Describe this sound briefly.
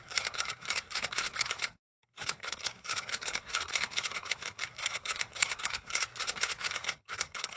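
Typewriter keys clacking rapidly in a steady run of keystrokes, broken by two short pauses.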